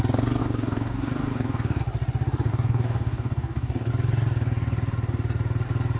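Small motorcycle engine running steadily with a fast, even exhaust beat while being ridden, easing off briefly about half a second in and again about three and a half seconds in.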